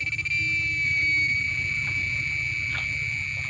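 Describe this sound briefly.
A steady high-pitched whine that wavers slightly, with a low hum beneath it.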